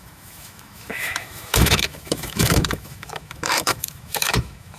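A shed door and its hanging padlock and latch being handled: two heavy thuds around two seconds in, then a run of sharp metallic clinks and clicks.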